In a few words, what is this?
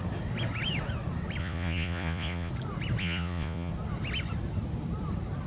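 waterfowl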